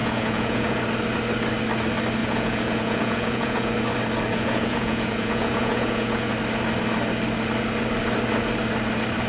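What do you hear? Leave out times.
Metal lathe running steadily, a constant hum with several steady tones, as a lathe file is worked over the spinning cast-iron threads to knock off the burrs.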